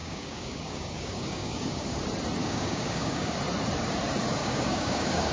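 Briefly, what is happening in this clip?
Muddy floodwater rushing across and spilling over the edge of a road: a steady rushing of water that grows gradually louder.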